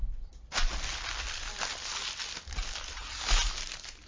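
Foil wrapper of a trading-card pack crinkling and tearing as it is opened. The sound starts suddenly about a second in and runs for about three seconds.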